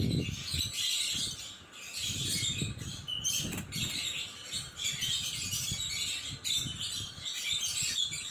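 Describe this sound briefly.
A flock of lovebirds, masked lovebirds among them, chattering continuously with high, shrill chirps and squawks.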